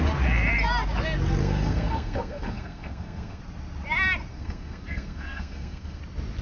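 Off-road jeep's engine revving hard under load, loudest at the start and dying away over about three seconds, with people shouting briefly over it.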